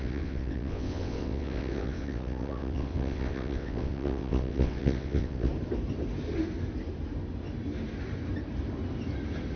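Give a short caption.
Loaded coal hopper cars of a freight train rolling past: a steady rumble of steel wheels on rail.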